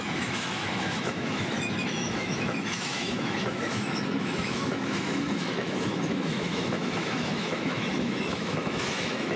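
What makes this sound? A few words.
freight train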